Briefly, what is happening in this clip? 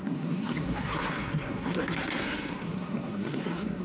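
Choppy sea water sloshing and slapping against a kayak's hull.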